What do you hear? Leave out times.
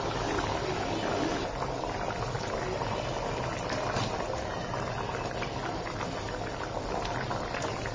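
Thick masala gravy boiling in a pan, large bubbles steadily popping and plopping with many small pops.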